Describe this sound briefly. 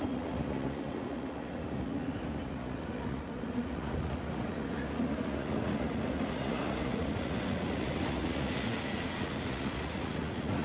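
Union Pacific freight train approaching and passing at speed, its horn chord held long and steady.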